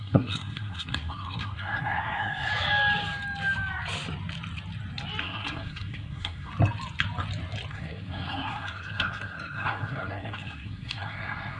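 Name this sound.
rooster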